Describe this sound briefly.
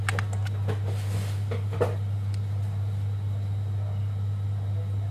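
Steady low electrical hum.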